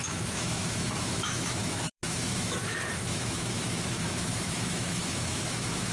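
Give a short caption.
Beef, vegetables and egg sizzling on a flat-top steel griddle while two metal spatulas chop, scrape and clack against the hot surface in short irregular strikes, over a steady low hum.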